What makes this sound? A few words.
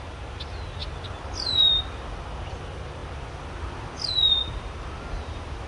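bird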